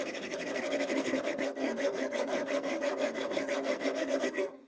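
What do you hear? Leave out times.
A diamond whetstone on the Ruixin Pro RX 008 guided sharpener's arm rasps steadily along a steak knife's edge.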